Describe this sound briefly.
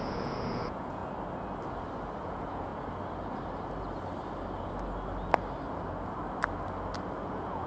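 Railway station platform background noise.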